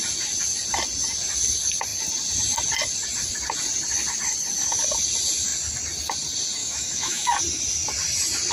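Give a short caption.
Knife cutting rolled dough into noodle strips on a cutting board.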